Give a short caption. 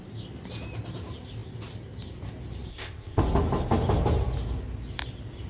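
A goat bleating.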